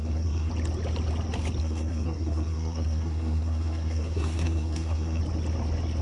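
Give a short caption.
Boat's outboard motor idling steadily as the boat creeps along a crab trotline, a constant low hum. Water trickles off the line, with scattered sharp clicks now and then.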